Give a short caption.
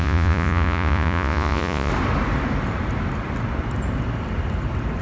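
Cat lapping water from a bowl.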